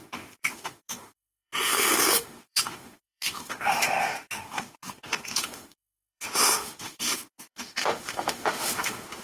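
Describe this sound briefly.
Close-miked eating sounds of malatang: irregular wet chewing clicks and smacks, with a few longer slurps as broth and noodles are sucked in.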